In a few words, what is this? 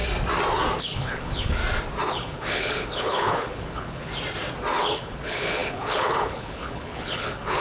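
breathing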